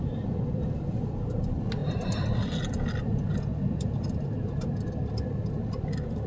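Steady low road and engine noise heard inside a slowly moving car's cabin, with a few faint, irregular clicks.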